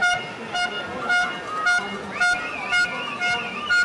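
A spectator's horn tooting in a steady rhythm, about two short blasts a second, urging on a paddler in the race. From about halfway a high warbling whistle joins in.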